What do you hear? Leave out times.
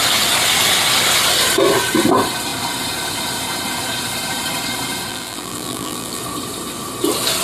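Marinated chicken pieces frying in hot olive oil in a nonstick pan: a steady, loud sizzle, with scattered clicks and scrapes of a wooden spoon stirring.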